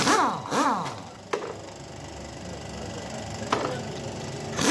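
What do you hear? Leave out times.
Workshop clatter of tools on a Suzuki Alto 660 cc engine being dismantled.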